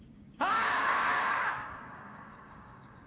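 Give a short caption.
The 'screaming marmot' meme's long scream.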